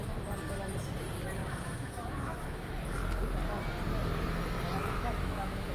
Traffic Sound, In front of the temple, On the streets of a small village
Sony PCM D50+ Soundman OKM II